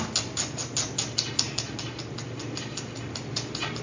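Slime squeezed and kneaded in the hands, giving rapid small clicks and pops that thin out after about two seconds.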